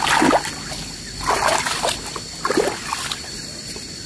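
Water sloshing and splashing in three short bursts about a second apart.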